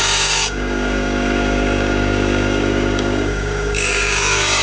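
Electric bench grinder running with a steady motor hum while a steel plane iron is ground on its wheel, a bright grinding hiss. The iron comes off the wheel less than half a second in, leaving the motor humming alone, and goes back against the wheel about three and a half seconds in, the grinding resuming.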